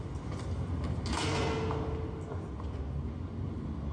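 City street traffic from a film soundtrack played over loudspeakers: a steady low rumble, with a sudden loud hiss about a second in that fades within half a second.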